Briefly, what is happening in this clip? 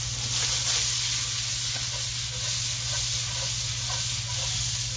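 Chopped onions and green peppers sizzling in hot oil in a nonstick frying pan, a steady frying hiss. A few sharp knocks sound over it.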